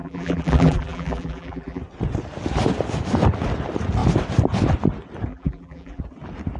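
Handling noise: irregular close knocks, scuffs and clothing rustles as a fishing handline is cast by hand, busiest about half a second in and again around the middle, dying down near the end.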